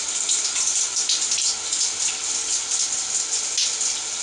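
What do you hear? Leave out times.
Shower running.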